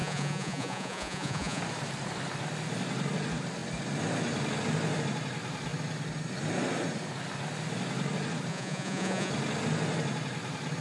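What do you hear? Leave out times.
Small 4x4's engine running steadily as it drives through muddy, water-filled potholes.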